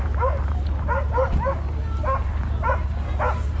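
Harnessed sled dogs barking and yipping at a race start, a quick string of about ten short, high calls in four seconds.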